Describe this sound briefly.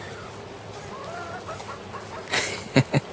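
Backyard chickens clucking.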